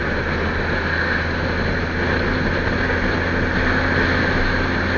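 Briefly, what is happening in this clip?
Kawasaki Z1000's inline-four engine running steadily at a cruise, a low drone with wind rushing over the microphone.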